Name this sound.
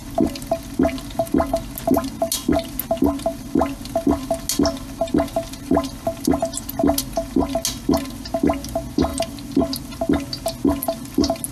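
clicks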